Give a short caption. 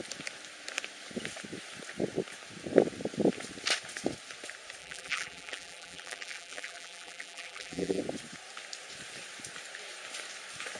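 Footsteps on a brick paver walkway: irregular soft knocks and clicks over a faint outdoor background.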